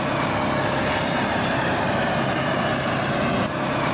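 Loud, steady engine-like running noise that starts abruptly and holds level, with a brief dip near the end.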